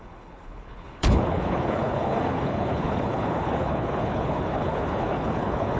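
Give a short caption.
Busy multi-lane highway traffic.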